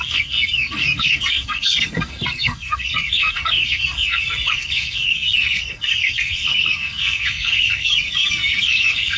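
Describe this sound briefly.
A crowd of young chicks peeping continuously in rapid, high-pitched chirps.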